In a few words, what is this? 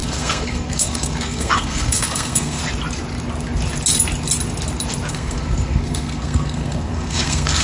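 dog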